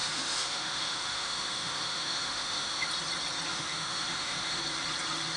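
A faucet runs steadily into a sink, its stream splashing over hands that work a wet makeup sponge against a bar of soap.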